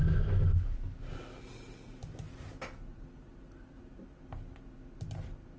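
A few scattered sharp clicks of a computer mouse at a desk, about five spread over the middle seconds, following a low muffled rumble in the first second.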